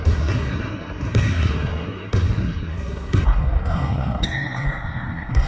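Basketball dribbled on a hardwood court, its bounces landing about once a second, with a sneaker squeaking on the floor about halfway through.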